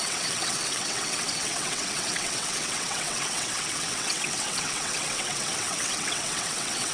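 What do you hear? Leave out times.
Mountain creek rushing over rocks, a steady, unbroken wash of water.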